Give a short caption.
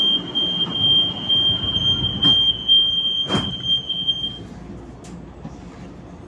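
Light-rail train's door-closing warning buzzer.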